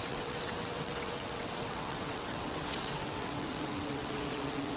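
Insects chirring steadily in summer grass, with a higher insect buzz that comes and goes in long stretches. A faint low steady drone sits underneath and grows a little stronger about three seconds in.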